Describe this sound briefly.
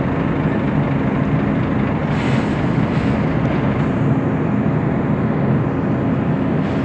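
Dual-shaft shredder running steadily.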